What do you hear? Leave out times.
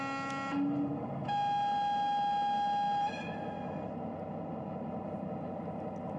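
Sound module of a self-built 5-inch-gauge MaK 1200 diesel locomotive model playing a diesel engine idling steadily.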